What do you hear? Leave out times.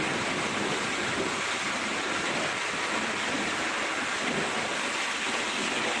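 Steady rushing hiss of water spray at a car wash, even throughout.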